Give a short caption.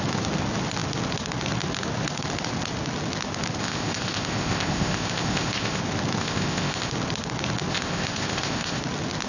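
Fire crackling: a steady low rush of flames with frequent, irregular sharp pops and snaps.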